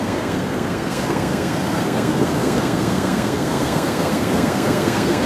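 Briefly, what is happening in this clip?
Ocean surf breaking and washing over a rocky shore: a continuous rush of water that swells gently louder and eases off as successive waves come in.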